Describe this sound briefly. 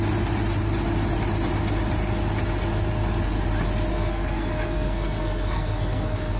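Heavy diesel engines of a Komatsu PC200 excavator and the loaded dump truck it is shoving through deep mud, running steadily under load.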